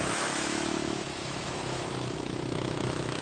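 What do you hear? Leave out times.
Surf washing on the shore and wind on the microphone, rising and falling in slow swells, over a steady low engine hum from a distant motorboat.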